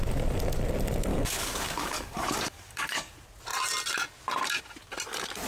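Dishes and cutlery clattering and clinking in short bursts, after a low rumble in the first second and a half.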